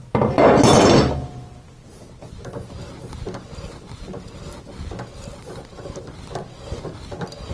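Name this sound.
drill press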